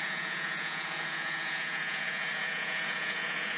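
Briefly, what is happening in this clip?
Electric motor-driven water pump running steadily: a continuous hum over a broad hiss of water moving through the plastic-wrapped rig.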